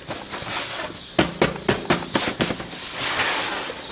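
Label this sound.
tapping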